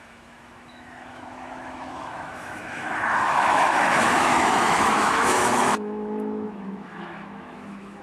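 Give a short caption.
Rally cars at full speed on a road stage, passing one after another.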